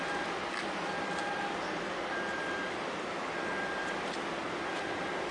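Steady mechanical harbour drone of ship and port machinery, with a faint short beep repeating a little more than once a second and a few light clicks.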